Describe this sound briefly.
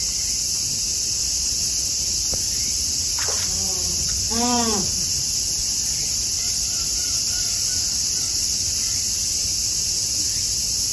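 Steady, high-pitched chorus of insects.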